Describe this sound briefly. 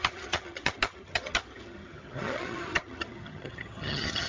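Car engine revving in blips, its pitch rising and falling, with many sharp cracks scattered throughout.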